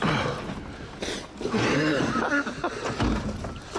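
Short voice sounds that were not picked up as words, over rushing river water and handling noise in an aluminum drift boat, with a dull thump about three seconds in.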